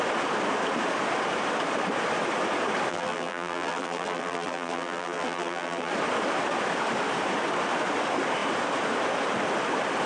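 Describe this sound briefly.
Stream water flowing steadily, with a few faint clicks over it.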